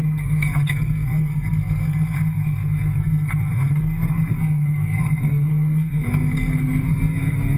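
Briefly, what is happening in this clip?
A rally car's 5.7-litre Hemi V8 running hard under load across sand, heard from inside the cockpit: a steady, loud engine drone, with the revs rising and falling a few times.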